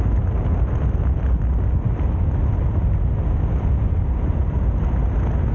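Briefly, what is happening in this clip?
Steady wind buffeting the microphone of a helmet-mounted camera on a skydiver flying under an open parachute canopy, heard as an even low rumble.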